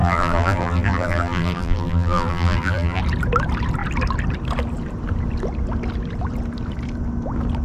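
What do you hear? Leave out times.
Kayak paddling: paddle blades dipping and water splashing and dripping in many small irregular splashes.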